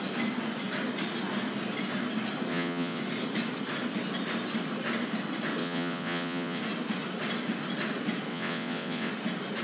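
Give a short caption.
Small model steam engines running: a steady metallic clatter of pistons, valve gear and crank with a fast, even ticking over a continuous hiss.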